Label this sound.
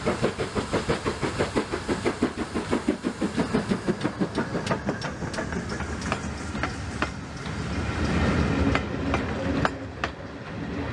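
steam locomotive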